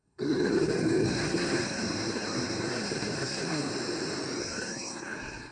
Sound effects > Objects / House appliances
SteamIron Steam Rumbling V01
A sustained mechanical rumble of a steam iron in operation. Ideal for machinery layers, background texture, or ambient beds.
rumble, appliance, machine, industrial, texture, ambience, steam